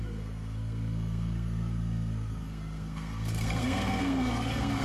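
Toyota GR Supra (A90) engine starting about three and a half seconds in, its exhaust fitted with a newly installed aftermarket downpipe. It gives a short start-up flare that rises and falls, then settles into a steady fast idle. Before it, a steady low hum.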